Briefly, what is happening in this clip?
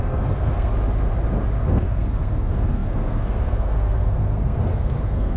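Steady, loud road and traffic noise with a low rumble, heard while riding a bicycle.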